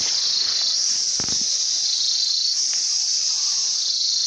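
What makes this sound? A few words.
insects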